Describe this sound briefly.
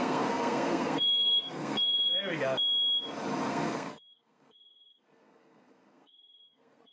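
Steady rushing noise of a MAPP gas torch flame heating an aluminium crankcase, with a fan running.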